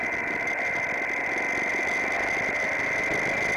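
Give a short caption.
Motorcycle engine running at road speed with wind rushing over a camera mounted on the bike, over a steady high-pitched whine.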